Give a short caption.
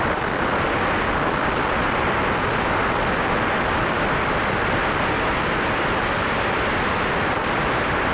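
Loud rush of wind over the onboard camera's microphone on an FPV model plane in flight, with a faint steady whine from its brushless motor and propeller underneath.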